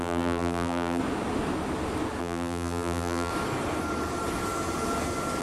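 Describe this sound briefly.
A First Great Western High Speed Train's Mark 3 coaches running past with a continuous heavy rumble of wheels on rail.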